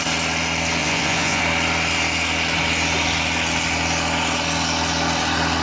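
Self-propelled crop sprayer's engine running steadily as it drives along with its stream bars applying nitrogen, under a steady hiss.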